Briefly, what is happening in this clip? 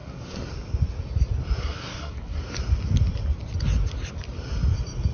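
Fingertips tapping and rubbing on a Shakespeare spinning reel's body and spool: a scatter of soft clicks and short scratchy rubs over a low, irregular rumble.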